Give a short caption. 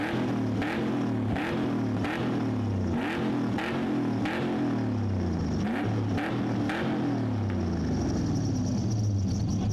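The Ice Charger's 500 hp V8 crate engine running loudly through a nearly unmuffled straight-pipe exhaust with double-walled tips.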